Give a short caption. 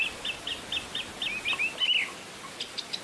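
Songbirds singing.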